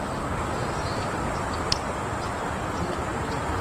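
Steady outdoor background noise with a few faint high chirps and a single faint click about two seconds in.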